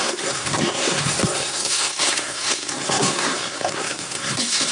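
A small axe chopping the dry dead limbs off a felled conifer trunk, striking from the underside: about five sharp chops at irregular intervals of a second or so, with dry twigs crackling and snapping in between.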